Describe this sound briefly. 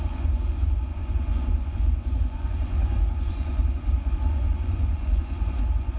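A vehicle's engine idling steadily, a deep, even running sound with no change in speed.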